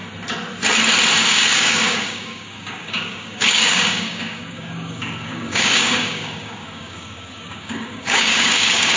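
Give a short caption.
Pneumatic impact wrench running in five bursts, the first two the longest, driving the bolts that fasten a truck vibrator to its mounting bracket.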